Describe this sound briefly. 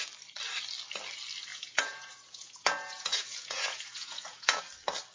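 Metal ladle scraping and clanking against an aluminium wok as onion and garlic are stirred and sizzle in a little hot oil.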